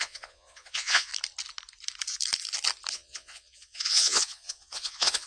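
Foil seal being peeled off a plastic Kinder Joy egg half: crackling and crinkling in several irregular bursts as the lid tears away.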